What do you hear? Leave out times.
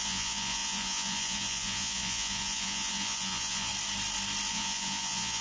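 Vacuum pump running with a steady buzz and a few steady tones, holding a plasma chamber near 1 pascal while a flyback-powered discharge glows inside.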